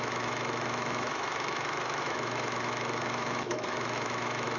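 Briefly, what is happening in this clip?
A steady mechanical whirring and rattle, like a small motor running.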